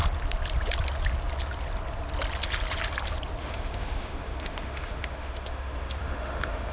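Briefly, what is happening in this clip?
River current flowing and splashing around a wading angler.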